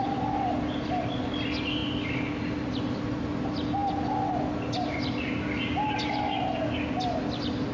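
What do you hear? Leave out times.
Morning birdsong.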